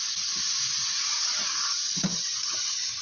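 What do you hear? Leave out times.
Keema (minced meat) with chopped tomatoes and green chillies sizzling steadily in a frying pan as it is stirred, with repeated scrapes and taps of a slotted spatula against the pan.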